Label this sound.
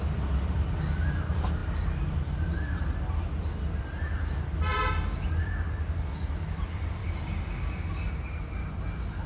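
bird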